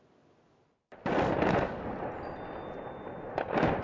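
A sudden explosion about a second in, its rumble trailing on for a couple of seconds, then two sharp bangs near the end: the sound of shelling and gunfire in war-zone footage.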